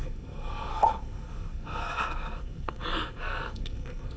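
A single sharp pop about half a second in, then two breathy huffs of air through the mouth, a person cooling a mouthful of food that is too hot.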